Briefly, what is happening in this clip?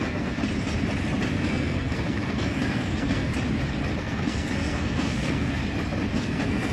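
A freight train of four-axle covered hopper wagons rolling steadily past at close range: a continuous, loud rumble of wheels and wagon bodies on the rails.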